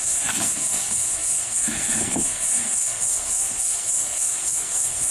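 Insects chirping: a faint, high, evenly pulsing trill, about four or five pulses a second, with a couple of brief faint sounds about a second and two seconds in.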